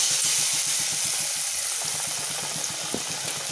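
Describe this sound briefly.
Batter-coated stuffed green chillies (chilli bhajjis) deep-frying in hot oil.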